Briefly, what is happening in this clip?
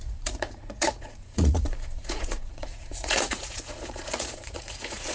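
Plastic packaging being handled, crinkling and tearing, with scattered sharp clicks.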